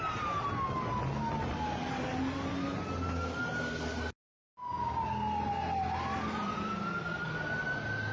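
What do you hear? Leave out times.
Fire engine siren wailing.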